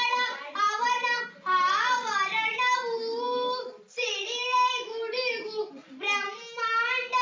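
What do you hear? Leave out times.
A child singing unaccompanied, in short phrases with long held notes.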